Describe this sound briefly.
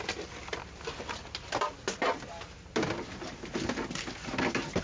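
Irregular knocking, clattering and rustling as boxes and gear are handled in the back of a box truck.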